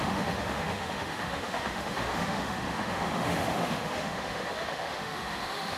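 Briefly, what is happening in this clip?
Diesel-hauled freight train of covered wagons passing at speed.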